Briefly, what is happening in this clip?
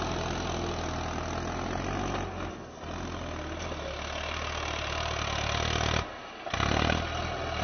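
Mahindra Arjun 555 DI tractor's four-cylinder diesel engine running steadily under load while pulling a mouldboard plough.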